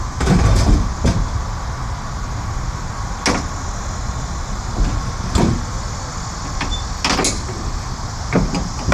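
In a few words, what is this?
handling knocks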